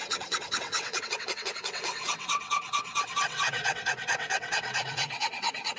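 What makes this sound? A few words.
machete chopping wood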